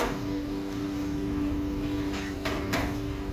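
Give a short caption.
Longline fishing boat working its gear.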